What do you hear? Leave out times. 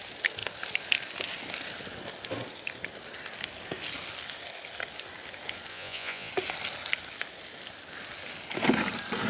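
Batter-coated peanut and date balls deep-frying in hot oil.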